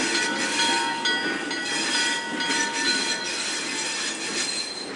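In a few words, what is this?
locomotive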